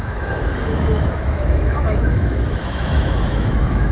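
Wind rushing over the on-board microphone of a Slingshot reverse-bungee ride capsule in motion: a loud, steady low rumble and hiss.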